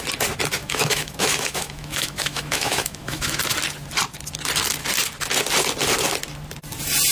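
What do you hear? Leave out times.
Plastic packaging and bubble-wrap pouches crinkling and crackling as they are handled and packed, in irregular bursts of sharp rustles.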